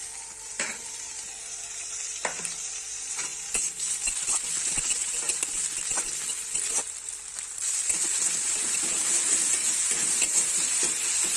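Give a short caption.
Chopped onion, tomato and ginger-garlic paste sizzling in hot oil in a metal kadai, with a metal spatula scraping and tapping the pan as the mix is stirred.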